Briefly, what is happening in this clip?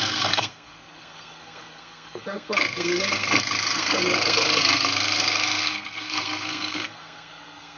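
A carbide cutter scraping a spinning wet-wood bowl blank on a wood lathe during rough turning, over the steady hum of the lathe's motor.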